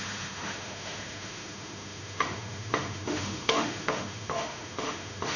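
Wooden spoon stirring a wok of tuna, tomatoes and seasoning over a faint sizzle, scraping or knocking against the metal roughly every half second from about two seconds in.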